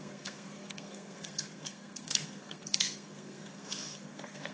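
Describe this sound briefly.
Eating cooked Dungeness crab: short crackles and clicks of shell being broken and picked apart by hand, with mouth sounds of eating, at irregular intervals over a steady low hum.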